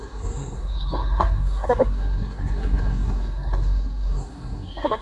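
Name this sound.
goose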